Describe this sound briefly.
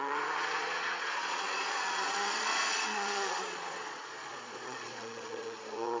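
Fiat Seicento rally car's engine revving hard and backing off repeatedly as it is driven flat out around a tight course.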